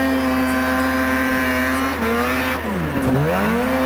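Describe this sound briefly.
Snowmobile engine running hard under throttle: its pitch climbs and holds steady.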